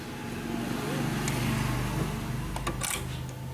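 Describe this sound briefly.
Sharp clicks of a side cutter snipping the leg of a transistor on a CRT TV circuit board.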